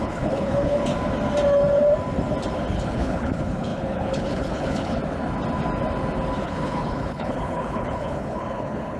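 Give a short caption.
ČKD Tatra trams running along the rails.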